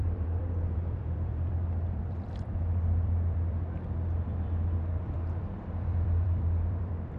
A tourists boat is passing by on the Seine river near the Notre-Dame cathedral.